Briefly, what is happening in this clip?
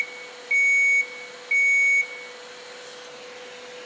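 Bosch GAS 18V-12 MC cordless vacuum cleaner's brushless motor running with its hose blocked.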